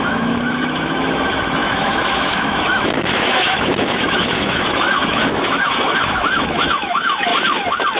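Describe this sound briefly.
Police car siren heard from inside a pursuing patrol car, over steady engine and road noise.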